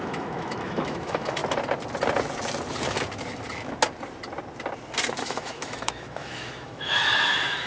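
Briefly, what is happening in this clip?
Steady road and engine noise inside a moving vehicle's cab, slowly getting quieter.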